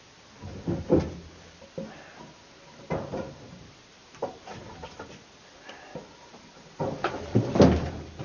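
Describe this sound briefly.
Irregular metallic clanks and knocks from crew working in a steam locomotive's cab beside the lit firebox.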